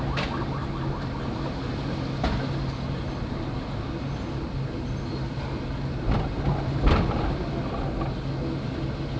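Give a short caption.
PCC streetcar running on street track: a steady low hum with sharp clacks from the wheels, four in all.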